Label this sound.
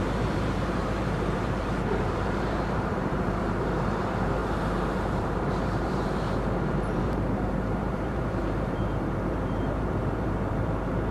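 fire engine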